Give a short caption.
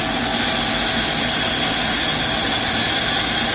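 Sawmill band saw running and ripping a mahogany slab as it is pushed through by hand.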